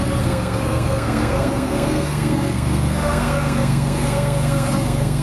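Small quad ATV engine running under throttle as it is ridden, with a steady, even sound throughout.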